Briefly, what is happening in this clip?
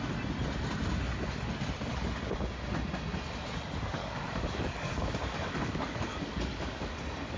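Freight cars of a long mixed freight train, tank cars and covered hoppers, rolling past close by.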